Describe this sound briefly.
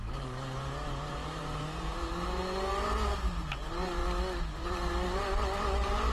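Formula Student race car's engine heard onboard, its pitch dropping and climbing several times as the driver brakes and accelerates through the corners, over low wind buffeting on the microphone.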